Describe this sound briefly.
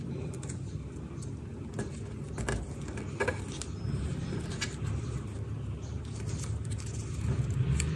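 Origami paper being folded and creased by hand: soft rustling with scattered small crackles of the sheet.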